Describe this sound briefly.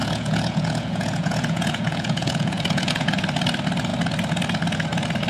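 Allison V-1710 V-12 engine of an IL-2 Sturmovik starting up.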